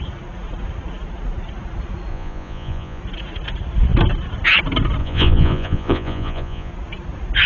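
Common starlings' wings flapping and bumping right at the camera as they come in to a hanging seed feeder: sudden thumps and rustles about four and five and a half seconds in, with two short raspy sounds, one between the thumps and one near the end.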